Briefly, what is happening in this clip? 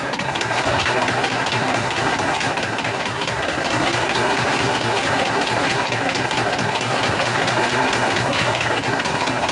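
Welltec SecureFold 4150s pressure sealer running at speed (about 15,000 sheets an hour), feeding sheets from its auto-lift tray with a fast, steady mechanical clatter.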